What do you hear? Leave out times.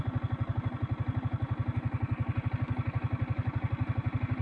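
Small motorcycle engine running at a steady speed.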